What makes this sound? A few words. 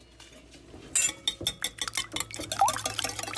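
egg beating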